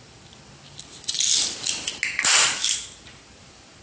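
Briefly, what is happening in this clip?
Small plastic toy container handled and opened: a string of short plastic clicks and rattles from the container and the tiny plastic cube beads inside it.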